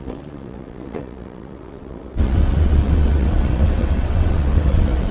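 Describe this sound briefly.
Moving passenger train, the Pushpak Express, heard in edited cuts. First a moderate running noise with a few sharp clicks.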